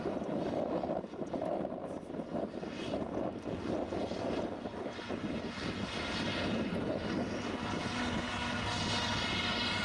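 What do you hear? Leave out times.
Claas Jaguar self-propelled forage harvester running steadily under load, chopping windrowed grass and blowing it into a trailer alongside.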